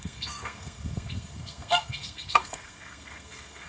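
Thick fermented rice-and-milk mixture being poured from a mug into a plastic bottle, a low sloshing in the first half. A few short calls from farmyard fowl sound in the background, one about half a second in and two more around the middle.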